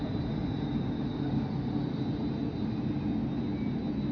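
Two coupled Class 360 Desiro electric multiple units running past at speed: a steady rumble of wheels on rail, with a steady high whine alongside.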